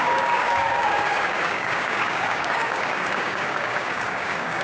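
Audience applause in a concert hall: dense, steady clapping that eases a little toward the end.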